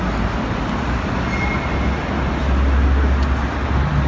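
City street traffic noise with a low rumble that swells about two and a half seconds in and eases off near the end.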